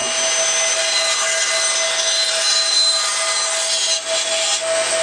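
Bandsaw running and cutting waste off a wooden leg blank along a curved traced line: a steady whir of the saw with the blade sawing through the wood, dipping briefly about four seconds in.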